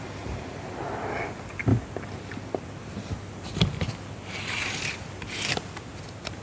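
Near quiet, with faint scraping and rubbing and a few soft clicks, the sharpest about one and a half and three and a half seconds in.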